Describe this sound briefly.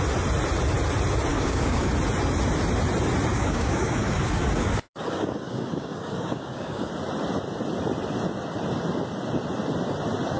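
Iguazu Falls: a steady, loud rush of heavy falling water, with wind noise on the microphone.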